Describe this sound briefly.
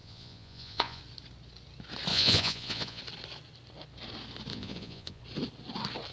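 Irregular rustling and light clicks of handling noise, as plant leaves brush past a phone held in among them.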